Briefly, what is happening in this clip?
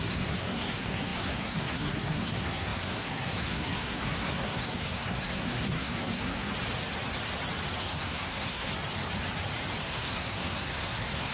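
Thunderstorm.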